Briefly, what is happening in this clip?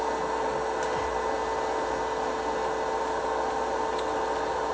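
Britânia Pop Time hot-air popcorn maker running: its fan blows hot air up through the chamber of swirling corn kernels, a steady whir with a constant hum.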